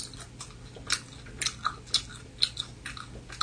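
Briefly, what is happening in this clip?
Close-up mouth sounds of a person chewing a bite of pizza.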